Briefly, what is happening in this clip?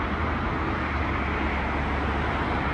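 Steady hiss and rumble of distant traffic.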